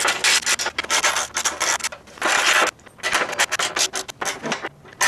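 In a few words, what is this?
ratchet wrench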